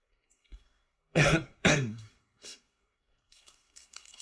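A person coughing twice, sharply, then once more softly, followed near the end by a quick run of light clicks at the computer.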